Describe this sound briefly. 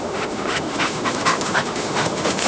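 A dog panting, with scattered crackles of dry grass and twigs underfoot.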